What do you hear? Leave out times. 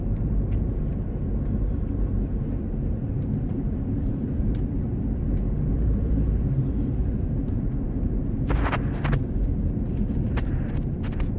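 Car driving, heard from inside the cabin: steady engine and road rumble, with a few brief knocks or clatters from the road.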